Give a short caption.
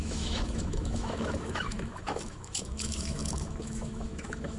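Electric trolling motor humming steadily on a bass boat.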